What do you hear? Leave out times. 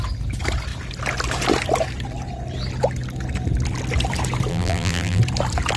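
Catfish wriggling and thrashing in shallow muddy water, sloshing and splashing, with water trickling through a fish trap.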